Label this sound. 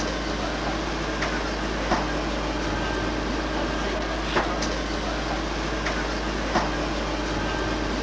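water splash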